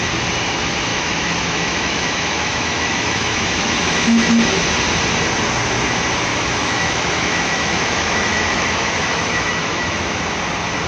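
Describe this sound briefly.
JR Hokkaido diesel express railcars idling at a station platform: a steady diesel rumble and hum.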